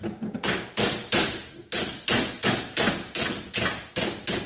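Hammer striking a small transformer's steel core held in a bench vise: a fast, steady run of metal-on-metal blows, about three a second, each with a brief high ring. The blows are knocking the laminated steel plates apart to free the copper winding.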